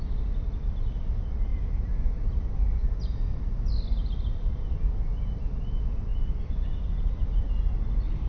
04:45 Berlin, Königsheide, Teich - pond ambience